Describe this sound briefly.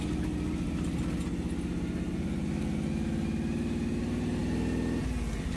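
Chevy 350 V8 in a 1979 Jeep CJ-5 pulling the Jeep along a wet dirt track, heard from inside the cab.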